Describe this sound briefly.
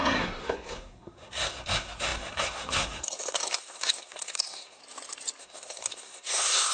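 Lime rubbed against a metal box grater in quick, repeated rasping strokes, zesting the peel.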